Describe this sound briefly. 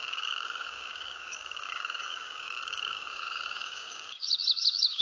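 A steady chorus of croaking frogs, pulsing in two pitch bands.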